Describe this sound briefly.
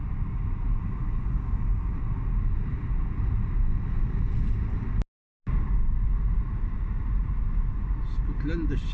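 Car driving along a road.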